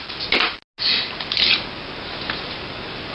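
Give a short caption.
Clear sticky tape pulled off a desktop dispenser and torn off against its cutter, with paper being handled. It comes as a few short tearing sounds.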